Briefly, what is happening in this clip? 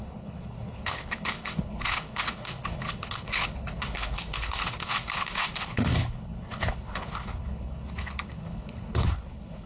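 Rubik's Clock being solved quickly: rapid clicking of its pins and dials in two long runs, with a few louder thumps in between.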